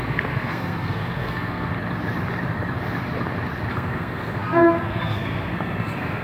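A diesel test train runs with a steady low rumble, and its horn gives one short toot about five seconds in.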